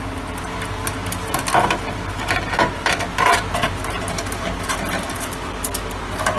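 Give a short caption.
Cockatiel pecking and nibbling at the plastic roof of a toy house.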